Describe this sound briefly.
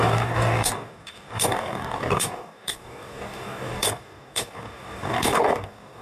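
Two Infinity Nado metal spinning tops battling in a plastic stadium.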